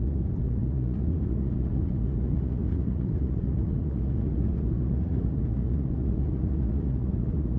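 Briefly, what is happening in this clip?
Steady low rumble inside the cabin of an Airbus A330-300 as it taxis, with the jet engines running at low thrust.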